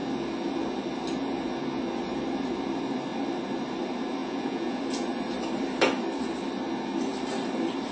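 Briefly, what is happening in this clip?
Steady hum and hiss of a high-wattage soldering gun held on the rectifier terminals of a Ford 6G alternator while soldering the stator leads.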